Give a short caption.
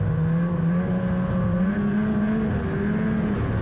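A 2000 Ski-Doo Summit 800's two-stroke twin engine running under way on the trail.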